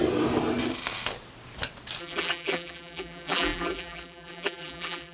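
Plastic wrapping being torn and crinkled off a laptop's cardboard box, with scattered rustles and one sharper crackle about two-thirds of the way through.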